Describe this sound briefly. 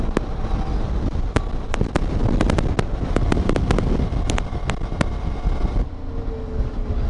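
Suzuki V-Strom's V-twin engine accelerating on the road.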